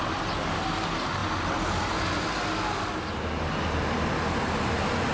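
A car and a heavy dump truck driving past on a road: steady engine and tyre noise with a low engine hum, a little louder near the end as the truck passes close.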